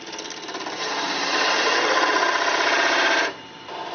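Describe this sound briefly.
A turning tool cutting a spinning cherry wood blank on a Delta wood lathe.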